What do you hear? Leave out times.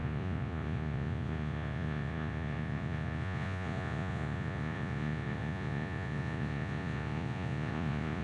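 Supercharged GM 3800 V6 with headers and a catless downpipe accelerating hard at full throttle through the gears, heard from inside the cabin.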